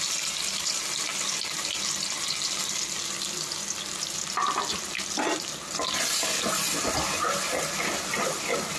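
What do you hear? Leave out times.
Ground chutney sizzling loudly as it hits hot tempering oil in a metal kadai.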